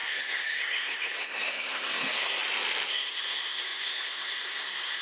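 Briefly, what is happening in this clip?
Angle grinder running with a P120 sanding disc on a backing pad, sanding a cast aluminium alloy wheel rim: a steady motor whine under the rasp of abrasive on metal.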